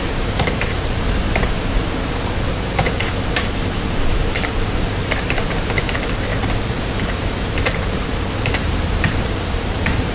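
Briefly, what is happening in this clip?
Computer keyboard typing.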